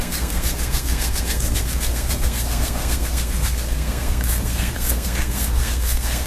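Fingers rubbing and kneading the skin of a man's neck during hands-on soft-tissue work: a run of soft, scratchy rubbing strokes, several a second, over a low steady hum.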